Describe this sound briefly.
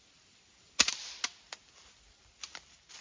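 A single suppressed shot from a 9mm carbine with a custom integral silencer on a Mean Arms bearing-delay upper, firing 147-grain subsonic ammunition.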